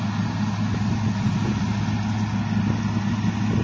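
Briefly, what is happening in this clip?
Agrico 4+400 tractor's diesel engine running steadily in the distance, a low, even drone that grows slowly louder as the tractor comes closer.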